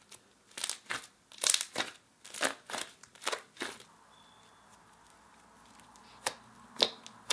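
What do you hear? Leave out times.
Soft blue cloud cream slime, a glossy glue slime mixed with instant-snow cloud cream, being pressed and squished by hand. It gives scattered sharp clicks and crackling pops.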